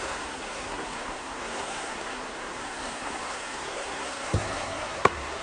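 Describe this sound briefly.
Steady wash of ocean waves and surf.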